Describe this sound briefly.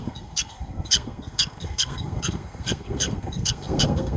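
Prairie dog barking.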